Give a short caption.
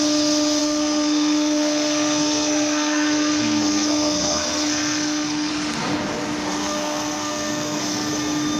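Spindle of an ATC CNC gantry router running at a steady high pitch while machining a wooden panel, over a steady hiss.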